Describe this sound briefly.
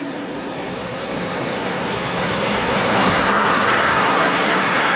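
Renfe UT-440 electric multiple-unit trains running on rails.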